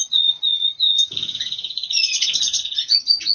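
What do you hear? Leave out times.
Caged canaries singing: long rolling trills of fast repeated notes, alternating with quick chirps and twitters and short pauses.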